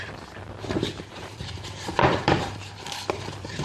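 Hands handling a nylon buttstock cover and its webbing straps: faint rustling of fabric, with two sharp clicks a little over two seconds in.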